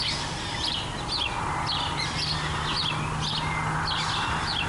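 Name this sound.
songbird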